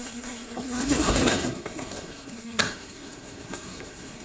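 Wooden spatula stirring meat rolls in a sauce sizzling and reducing in a steel pot, with three knocks of the spatula against the pot, the sharpest about two and a half seconds in.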